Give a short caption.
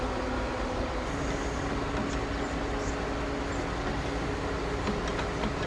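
Construction site machinery running steadily.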